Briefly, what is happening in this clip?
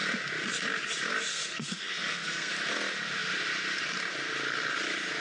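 Husqvarna FX 350 single-cylinder four-stroke dirt bike engine running at race pace off-road, its pitch wavering as the throttle opens and closes.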